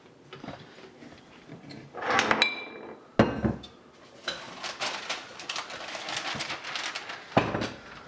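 A stainless steel mixing bowl clanks and rings as it is set down, with the spatula clinking against it, followed by two sharp knocks. Parchment paper then crinkles and rustles as it is pulled off the roll.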